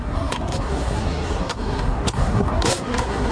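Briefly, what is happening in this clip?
RIDGID pneumatic coil roofing nailer driving nails into asphalt shingles: a series of sharp shots at irregular intervals, over a steady low noise.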